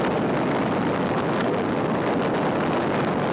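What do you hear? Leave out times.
Loud, steady wind rushing over a microphone mounted on the bonnet of a moving four-wheel drive, at an even level throughout.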